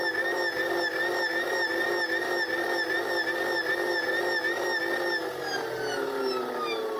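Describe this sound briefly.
Military starter/generator motor running unloaded on a Kelly SepEx controller, giving off a whine.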